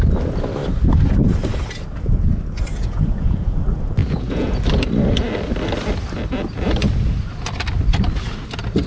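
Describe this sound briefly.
Knocks and thumps of movement and handling on a bass boat's deck over a low, gusty rumble of wind on the microphone.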